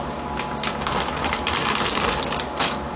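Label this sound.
anti-static bag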